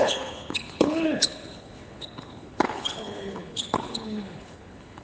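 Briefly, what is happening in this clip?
Tennis rally on a hard court.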